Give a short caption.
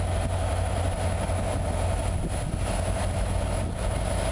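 EMD SD70ACe diesel-electric locomotive approaching and passing close by, its diesel engine giving a steady low rumble.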